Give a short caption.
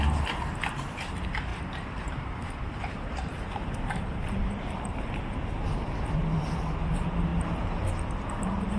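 Horse hooves clip-clopping on the street as a horse-drawn carriage passes, over the steady hiss of city traffic.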